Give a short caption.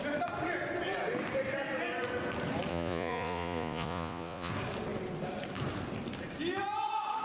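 Basketball game sound on an indoor court: the ball bouncing on the floor in short sharp thuds, amid players' voices and calls.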